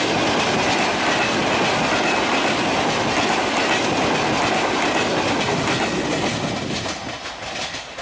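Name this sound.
train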